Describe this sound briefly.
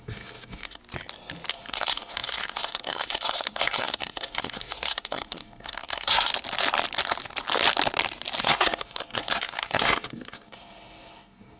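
Foil trading-card pack wrappers crinkling and tearing as they are ripped open by hand.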